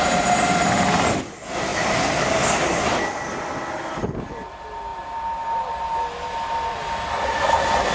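Electric trains running through a station: a Class 350 Desiro electric multiple unit approaches with a steady high whine. After two abrupt breaks in the sound, a Class 390 Pendolino approaches with another steady tone.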